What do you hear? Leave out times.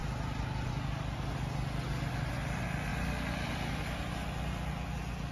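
Rural outdoor ambience: many short bird chirps over a thin, steady insect tone.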